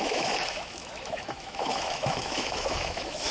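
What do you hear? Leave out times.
A hooked pike of over 70 cm thrashing and splashing at the surface as it is brought to the landing net beside an inflatable boat.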